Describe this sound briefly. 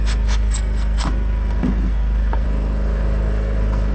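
A hammer tapping a socket that serves as a punch, pushing parts into a door threshold.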